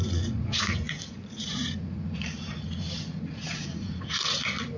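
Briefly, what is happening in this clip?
A steel spoon stirring and scooping dry raw basmati rice in a steel bowl, the grains rattling and scraping against the metal in a series of short, sharp bursts. A low steady hum runs underneath.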